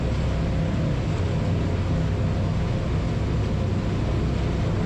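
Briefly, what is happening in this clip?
Side-by-side UTV engine running at a steady pace as the machine drives along, heard from on board, with tyre noise over a wet gravel floor.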